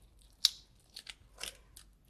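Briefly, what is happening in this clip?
Shell of a grilled, shell-on prawn being cracked and peeled apart by hand: a series of sharp crackles and snaps, close-miked.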